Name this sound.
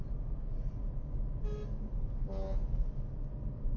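car horn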